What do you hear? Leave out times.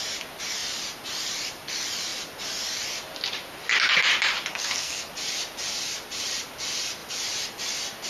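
Aerosol can of Plasti Dip spraying.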